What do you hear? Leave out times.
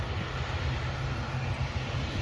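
Distant aircraft engine noise, a steady rumble and hiss, with wind buffeting the microphone.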